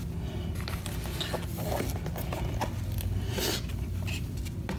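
A blade cutting the tape seal on a small cardboard box and the lid being lifted off: faint scraping and rustling of cardboard, with a few sharp clicks, one at the start and one about four and a half seconds in.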